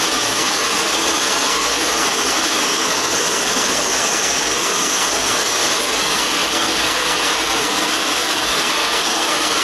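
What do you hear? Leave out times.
Cockpit noise of an A-10 Thunderbolt II in flight: its twin turbofan engines and the rushing air make a steady hiss with a high whine held above it.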